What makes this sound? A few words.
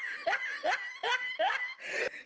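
laughter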